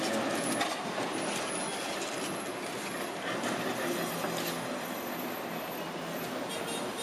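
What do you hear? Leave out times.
A vintage Perley Thomas streetcar rolls slowly past amid street traffic.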